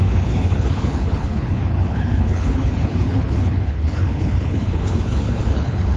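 Double-stack intermodal freight train's container well cars rolling past, a steady low rumble.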